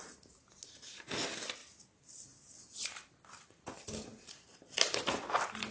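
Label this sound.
paper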